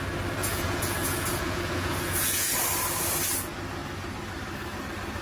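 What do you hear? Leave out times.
A tyre inflator gauge on a motorcycle tyre valve releasing short bursts of compressed-air hiss while the pressure is set to 33 psi.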